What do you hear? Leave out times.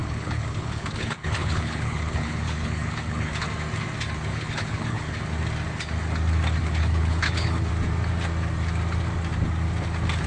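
Engine of the vehicle carrying the camera, running steadily while on the move.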